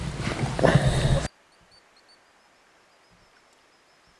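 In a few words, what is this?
pond ambience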